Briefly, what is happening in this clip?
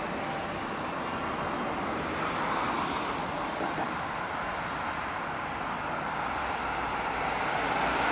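Boeing 737-700 jet airliner with CFM56-7B turbofan engines on final approach and landing: a continuous jet rumble and whine with slowly sweeping tones, loudest as it passes overhead, easing.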